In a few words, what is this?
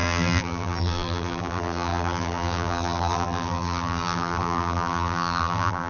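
bicycle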